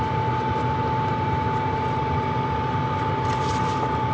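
Steady hum with a constant high whine from a preheating convection oven. Near the end parchment paper crinkles as a puff-pastry sheet is peeled off it, and there is a single sharp click.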